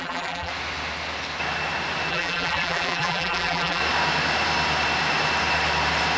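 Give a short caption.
Southern Pacific diesel locomotive hauling a freight train of piggyback trailers as it approaches.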